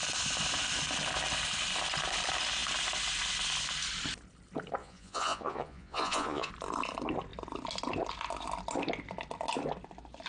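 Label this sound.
pouring drink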